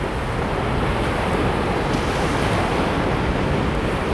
Tamsui District, New Taipei City, Taiwan - Sound of the waves
On the beach, Sound of the waves
Zoom H2n MS+XY
5 January, 16:06